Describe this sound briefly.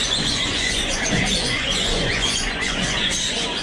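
Many small caged birds chirping and squawking together in a dense, steady high chatter.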